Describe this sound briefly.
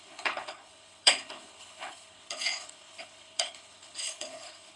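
Kitchen knife cutting through a mousse cake on a china plate: scattered short scrapes and clinks of the blade against the plate.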